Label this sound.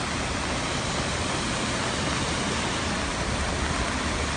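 rain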